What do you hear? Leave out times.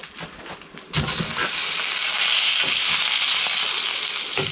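Beaten eggs sizzling in a small copper pan on a wood-burning stove.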